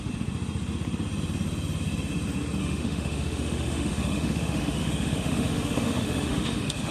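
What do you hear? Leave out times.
Small petrol engine of a 7¼-inch gauge 0-6-0 miniature locomotive running steadily as it slowly hauls a loaded flat wagon.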